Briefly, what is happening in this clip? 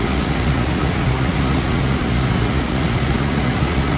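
Steady drone of a ship's engine-room machinery, a low hum with a hiss above it that holds an even level throughout.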